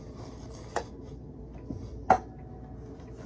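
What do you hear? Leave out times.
Irregular clicks, knocks and rubbing of close handling noise, a few sharp taps spaced unevenly.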